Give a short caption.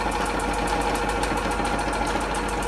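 Toy live-steam engine with a vertical brass boiler running steadily, with a fast, even mechanical beat, together with the clatter of the Doll zoo accessory it turns by belt.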